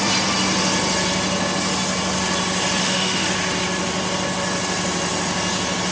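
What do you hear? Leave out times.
Detroit Diesel two-stroke engine running steadily, driving a large circular sawmill blade.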